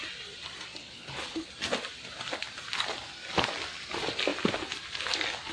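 Footsteps on a leaf-strewn dirt forest trail: irregular short scuffs and clicks, more frequent in the second half.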